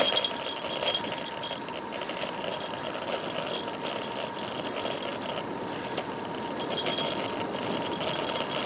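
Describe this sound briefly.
Road bicycle riding on asphalt, heard from a camera mounted on the handlebars: steady tyre and wind noise with a fine rattle and a thin steady whine.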